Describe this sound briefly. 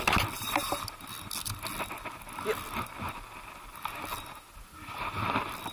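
Spinning reel being wound, a whirring rustle with clicks and scrapes of hands and gear close to the microphone.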